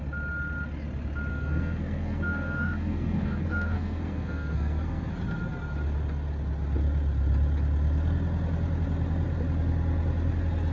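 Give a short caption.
Caterpillar 426F backhoe loader's diesel engine running, its note rising and falling as the machine works.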